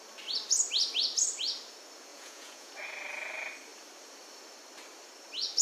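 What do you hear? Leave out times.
Cinereous tit singing.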